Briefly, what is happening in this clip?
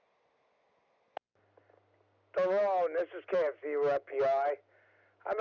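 A two-metre FM repeater transmission heard on a ham receiver: open-carrier hiss with the low hum of the repeater's 100 Hz PL tone. It drops after a short beep.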